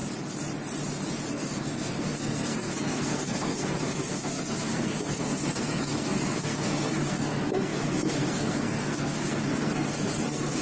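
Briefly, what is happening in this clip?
Steady scrubbing and rubbing of a soapy stainless steel basin by a gloved hand, with a couple of light knocks along the way.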